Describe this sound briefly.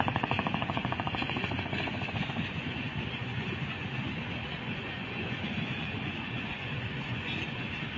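Passenger coaches of an express train rolling past on the track: a continuous rumble and clatter of wheels on rail.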